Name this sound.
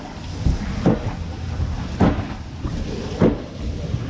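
garden hose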